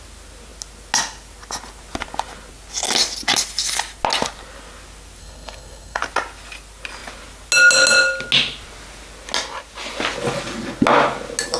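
Kitchen clinks and taps: a spoon and containers knocking against a glass mixing bowl and ceramic pots as seasonings are added to gyoza filling. About eight seconds in, one sharper clink rings briefly.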